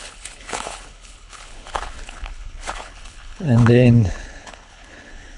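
Footsteps on dry grass and twigs, a few irregular steps. About three seconds in, a man's voice sounds briefly.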